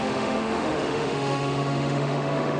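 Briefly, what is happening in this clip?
Suzuki Every van's 660 cc three-cylinder engine heard from inside the cabin while accelerating.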